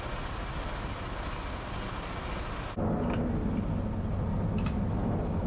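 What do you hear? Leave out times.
Semi-truck diesel engine running as a steady drone.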